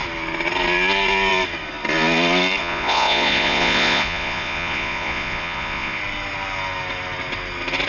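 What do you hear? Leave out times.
2006 Suzuki RM125's two-stroke engine revving hard and backing off over and over, its pitch climbing and falling again and again as the throttle opens and closes on a fast trail ride.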